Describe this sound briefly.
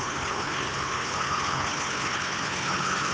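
Tractor engine running steadily while it drives a wheat thresher, with a continuous machine whir above the engine's drone.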